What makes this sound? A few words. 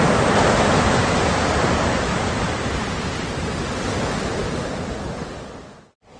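ocean waves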